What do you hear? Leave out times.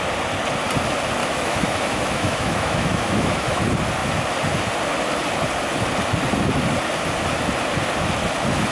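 Fast-flowing mountain stream rushing over rocks, a steady, even rush of water.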